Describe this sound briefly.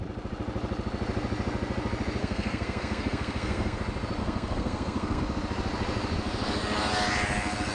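Yamaha XT600 2KF's single-cylinder four-stroke engine running steadily under way, recorded on board the moving motorcycle.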